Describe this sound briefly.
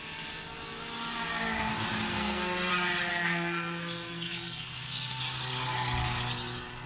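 Eco Stock race cars going by at speed on a dirt oval, engines running hard and growing louder as they come round the turn.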